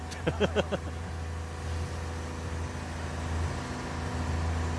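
Caterpillar 320 Next Gen excavator's diesel engine running steadily as its boom and bucket move on the trailer, with a faint steady whine over the low drone.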